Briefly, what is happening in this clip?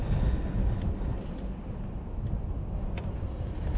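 Low rumble of a ride on a Doppelmayr detachable chairlift, with wind on the microphone and a few light clicks from the haul rope and grip running over the tower sheaves.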